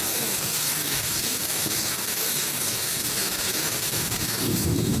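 Steady rush of running water, with a louder low sound breaking in about five seconds in.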